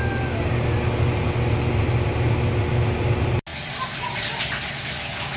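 A steady low mechanical hum that cuts off suddenly about three and a half seconds in, leaving quieter room tone.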